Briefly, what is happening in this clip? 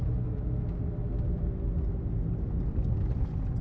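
Car interior noise at cruising speed: a steady engine drone and tyre rumble.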